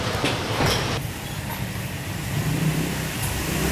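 Street traffic: a motor vehicle engine running close by as a low rumble, with one sharp knock just before a second in and the engine hum growing stronger in the second half.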